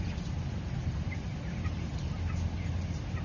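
A large flock of 23-day-old MB Platinum Japfa broiler chickens giving short scattered peeps and clucks over a steady low hum.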